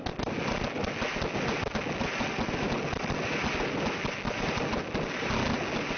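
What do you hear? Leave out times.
A rapid-fire fireworks barrage launched from mortars close by. It starts as a quick run of separate launch bangs.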